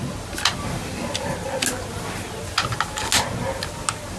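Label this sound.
flasher relay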